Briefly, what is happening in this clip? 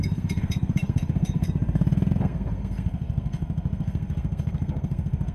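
Outdoor traffic sound dominated by small motorcycle engines.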